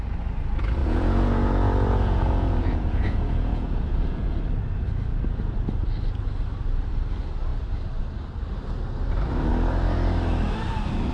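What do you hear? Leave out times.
Honda SH150i scooter's single-cylinder engine running under steady road and wind noise while riding in traffic.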